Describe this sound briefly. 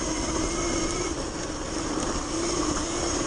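Sur-Ron electric dirt bike riding over snow: the electric motor's steady whine, wavering slightly in pitch, over rushing wind and tyre noise.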